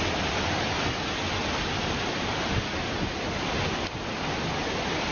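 Hurricane wind and rain: a loud, steady rush of gusting wind through the trees with driving rain, the wind also buffeting the microphone.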